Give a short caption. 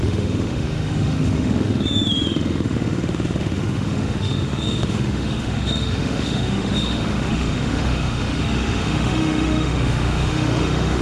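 Steady street and traffic noise.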